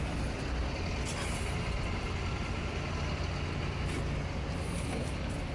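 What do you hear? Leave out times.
Hino J05E-TG four-cylinder turbo diesel engine idling with a steady low rumble.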